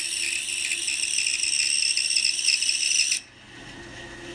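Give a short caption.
Pegas scroll saw running and cutting through a thick wooden box blank, a steady high-pitched buzz from the reciprocating blade.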